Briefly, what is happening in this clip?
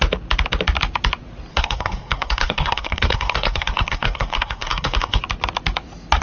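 Mechanical keyboard typing on NK Cream linear switches under Drop DCX doubleshot ABS black-on-white keycaps.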